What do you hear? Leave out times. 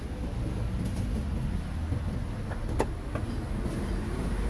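A heavy cleaver chopping roast meat on a wooden chopping block in several bursts of quick, sharp chops, over a steady low rumble of background noise.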